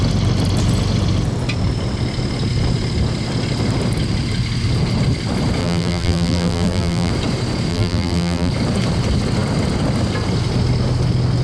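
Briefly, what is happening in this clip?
Fishing boat's engine running steadily, with a thin high whine of machinery over the wash of the sea and water splashing off the hauled net.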